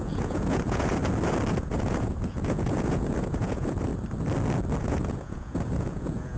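Strong wind buffeting the microphone, a loud, uneven rumble with brief lulls.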